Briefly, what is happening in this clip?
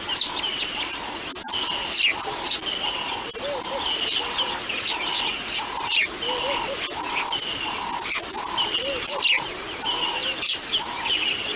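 Wild birds calling in the bush.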